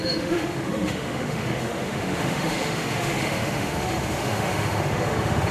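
Steady roar of a gas burner under a large iron karahi of curry at a rolling boil, the liquid bubbling as a ladle stirs it; it grows a little louder near the end.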